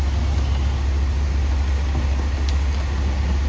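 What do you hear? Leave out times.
A steady low hum.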